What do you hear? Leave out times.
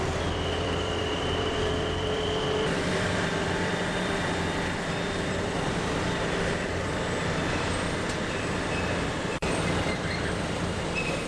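Roadside traffic noise.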